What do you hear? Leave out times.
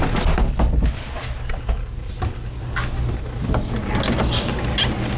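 Handling noise as a camera is moved.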